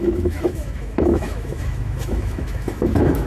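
Handling noise from a phone camera's microphone: three sharp knocks and rubbing as the rig is touched, with a brief hum of voice at the first knock, over a steady low rumble.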